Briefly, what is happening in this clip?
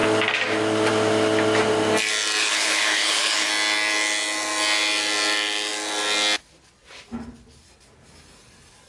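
A table saw cuts through a wooden board with loud, steady cutting noise. After a short dip, a planer runs with a steady hum as wood is fed through.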